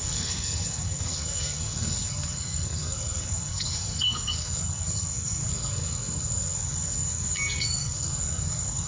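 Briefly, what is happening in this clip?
Steady high-pitched drone of insects, with a low hum of background noise underneath.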